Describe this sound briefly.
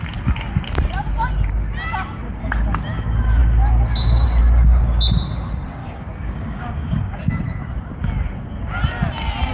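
Outdoor youth football match: scattered shouts of children and adults across the pitch.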